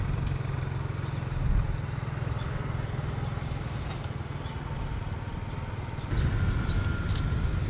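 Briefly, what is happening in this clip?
Low, steady rumble of jet airliner engines on the airfield.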